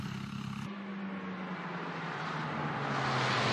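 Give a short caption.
Rally car engine approaching, its note falling as a loud rushing hiss of tyres sliding through leaves on tarmac builds.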